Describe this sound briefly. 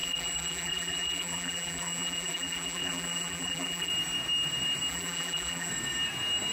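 Large lathe cutting a steel pressure-pad ring, the tool peeling off long blue chips: a steady high-pitched squeal from the cut over the rumble of the machine.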